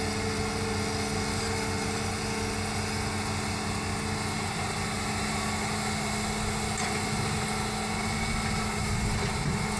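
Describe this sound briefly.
Diesel engines of a Hitachi excavator and a dump truck running steadily.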